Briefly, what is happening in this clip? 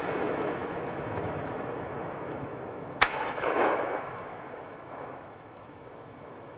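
Aerial firework shells bursting overhead.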